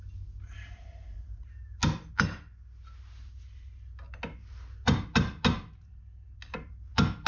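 Sharp metal-on-metal strikes: about nine blows in three bursts, two, then three, then four, each ringing briefly, as a new wheel stud is worked into the Chevy Impala's wheel hub.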